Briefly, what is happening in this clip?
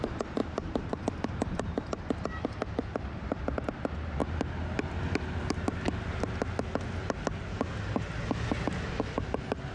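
Steady rumble of city traffic far below.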